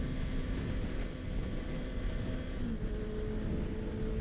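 Honda CBR 650R inline-four engine running at a steady note while riding, with wind rushing over the microphone. The engine note shifts slightly lower about two and a half seconds in.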